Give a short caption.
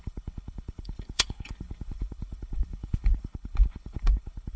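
Handling noise on the camera: irregular low thumps and knocks, with a few sharp clicks.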